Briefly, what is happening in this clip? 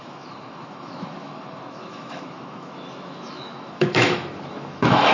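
A serrated knife scraping across a wooden chopping board.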